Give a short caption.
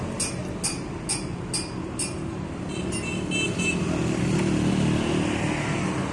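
Road traffic passing.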